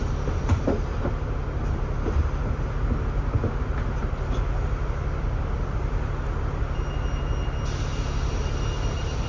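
Double-decker bus idling at a stop, heard from inside its upper deck: a steady low rumble with a few light knocks and rattles.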